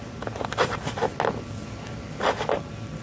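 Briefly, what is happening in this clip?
Plastic Littlest Pet Shop figure and toy bathtub being handled.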